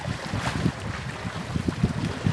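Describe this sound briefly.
Wind buffeting the microphone in uneven gusts, over the wash of waves on open water.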